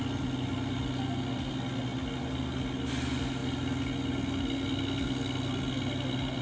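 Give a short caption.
Mobile crane's engine running steadily.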